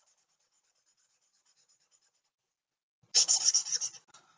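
Pen scribbling on paper in quick back-and-forth strokes while colouring in a drawing. It is faint at first and fades out, then a louder burst of scribbling about three seconds in lasts about a second.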